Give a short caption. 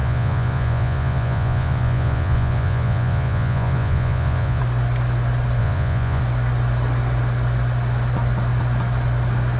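Steady low hum with a faint hiss beneath it, unchanging throughout: background room tone with no distinct events.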